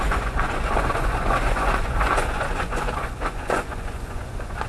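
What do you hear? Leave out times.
Car driving slowly on a snowy lane: a steady low road rumble with dense crackling and scattered clicks from the tyres on snow.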